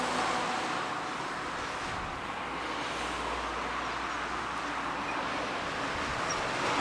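Jet airliner engines roaring steadily, swelling a little near the end.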